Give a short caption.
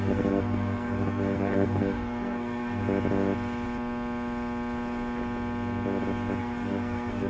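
A steady, low electrical hum with many overtones.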